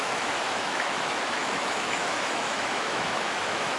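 Steady, even rushing of stream water flowing past rock.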